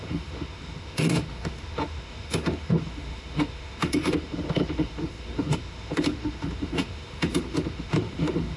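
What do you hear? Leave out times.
Irregular metallic clicks and clinks from a wrench, a nut and cable lugs as battery cables are unbolted from a battery-monitor shunt.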